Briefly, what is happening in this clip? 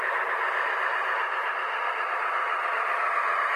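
Model train running along the layout track.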